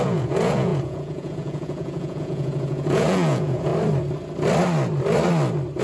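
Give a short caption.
Ducati Desmosedici MotoGP bike's V4 engine warming up on the stand: it runs at a fast idle and is blipped repeatedly in short, sharp revs that rise and fall quickly.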